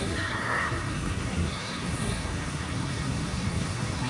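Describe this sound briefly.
Busy urban road traffic heard from a moving vehicle: a steady low rumble of engines and tyres.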